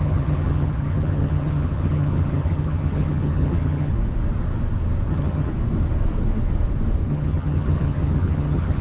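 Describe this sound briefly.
Volvo B8R bus's rear-mounted six-cylinder diesel engine and tyre noise, heard from the driver's cabin at steady cruising speed: a constant low drone.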